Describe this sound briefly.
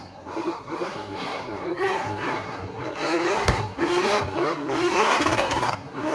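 Burnout car engine revved hard over and over.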